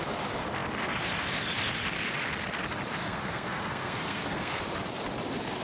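Steady rush of wind on the microphone of a KTM 390 Adventure riding at road speed, with the motorcycle's running and road noise underneath.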